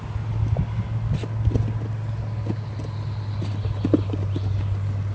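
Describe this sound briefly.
A litter of nearly eight-week-old puppies eating from stainless steel bowls: irregular small clicks, knocks and crunches of muzzles and teeth against food and metal, over a steady low hum.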